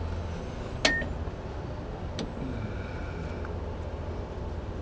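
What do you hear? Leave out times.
Hand tools on steel suspension parts: a few sharp metallic clinks while bolting in a lower control arm.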